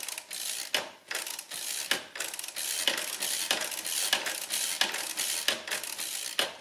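A Mercedes Euklid Model 16 proportional-lever mechanical calculator being hand-cranked through an automatic division: a continuous clatter of its gears and levers, with frequent sharp clicks as it cycles, subtracting or adding each turn and shifting the carriage between digits.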